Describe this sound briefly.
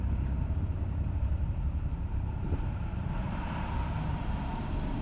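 City street traffic.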